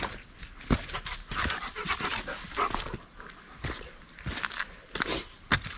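Footsteps on a dirt and rock forest trail, about one step a second, with breathy noise between the steps.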